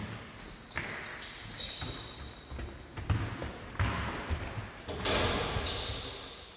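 Basketballs bouncing on a hardwood gym floor in irregular thuds as players dribble, with sneakers squeaking on the floor a couple of times, echoing in the large hall.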